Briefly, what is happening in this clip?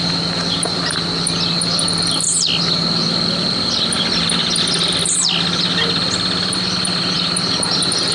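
Wild birds and insects at dawn: a steady high-pitched insect drone runs throughout.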